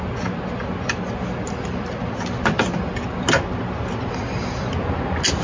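Light, sharp clicks and taps scattered through, about half a dozen, the loudest near the end: the Delco Remy rectifier's metal housing being handled and seated on its engine mounting.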